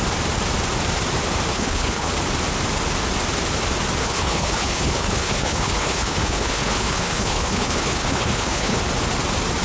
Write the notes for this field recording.
verschiedene wassergeräusche und verkehrsrauschen, etwas windpoppen, am nachmittag, soundmap nrw, project: social ambiences/ listen to the people - in & outdoor nearfield recordings